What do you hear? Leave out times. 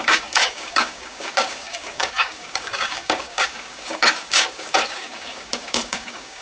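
Bread dough being kneaded by hand on a floured wooden board.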